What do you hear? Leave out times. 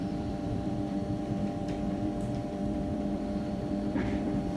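A steady low hum of room tone with several fixed pitches, and a few faint clicks.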